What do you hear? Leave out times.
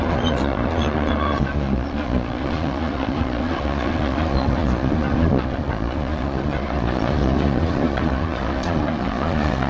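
Zoomlion ZD160S-3 crawler bulldozer working: its diesel engine runs steadily under load while its steel tracks clank.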